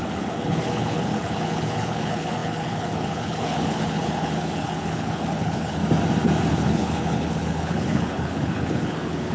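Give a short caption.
Hitachi ZX110 hydraulic excavator's diesel engine running steadily under working load as the machine swings and digs in rock and soil.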